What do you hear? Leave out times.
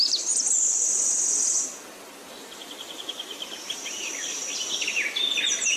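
Songbirds chirping and warbling in rapid high-pitched phrases that come and go in clusters.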